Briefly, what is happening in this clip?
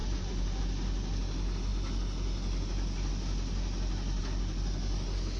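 Multicrop thresher running steadily: a constant low engine hum with a dense mechanical rumble over it.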